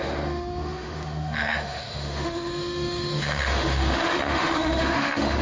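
Align T-Rex 700E electric radio-controlled helicopter in flight: a steady hum and whine from its rotor and motor, growing clearly louder a little over halfway through as it passes low and close.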